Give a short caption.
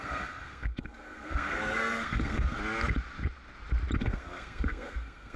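Off-road motorcycle engine revving up and down on a rough trail.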